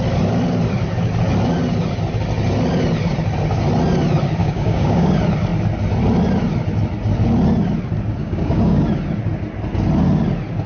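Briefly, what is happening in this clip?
Supercharged, fuel-injected V8 of a 1957 Chevy pro street car idling unevenly.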